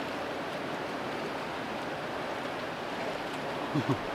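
Steady rushing of a mountain stream. About three and a half seconds in there is a brief low voice sound.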